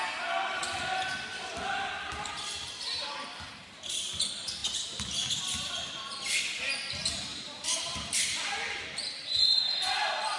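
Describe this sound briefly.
Basketball game in a gym hall: a basketball bouncing on the hardwood court in repeated thumps, under indistinct shouts and voices of players and spectators.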